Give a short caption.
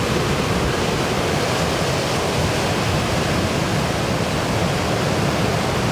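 Ocean surf breaking and churning, a loud, steady rush of water noise with no separate wave crashes standing out.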